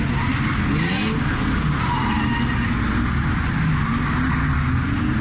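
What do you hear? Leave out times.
Drift cars running on the track, their engines rising and falling in pitch with the throttle throughout, along with tyre squeal from the slides.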